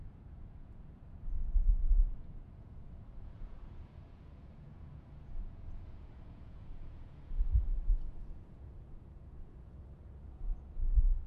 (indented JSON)
{
  "title": "UCSB Student Health - Early Morning at UCSB Student Health Field",
  "date": "2019-10-19 09:15:00",
  "description": "This recording was taken in the early hours of a warm autumn Saturday. You can hear Santa Barbara awaken in the early morning.",
  "latitude": "34.41",
  "longitude": "-119.85",
  "altitude": "24",
  "timezone": "America/Los_Angeles"
}